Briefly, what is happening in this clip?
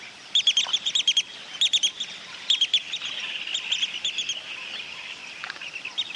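Goats and sheep bleating.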